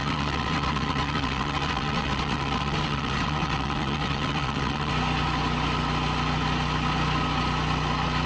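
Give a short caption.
Small gasoline engine of a Woodland Mills HM122 portable bandsaw sawmill running steadily at constant speed.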